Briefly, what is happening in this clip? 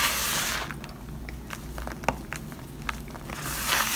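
Dry clumps of Foca laundry detergent powder mixed with baking soda being squeezed and crumbled by hand. The powder pours back down in several soft hissing spills, with small crisp crunches of breaking clumps in between.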